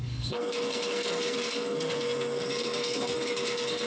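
Chosera 600-grit water stone scraping back and forth along a wet cleaver edge in a guided sharpener, a steady gritty rasp of stone on steel. Starting about half a second in, a faint steady hum runs underneath.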